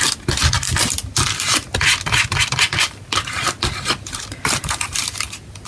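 Hands rustling and handling paper cut-outs on a glued collage page: a run of irregular small crackles, taps and scratches.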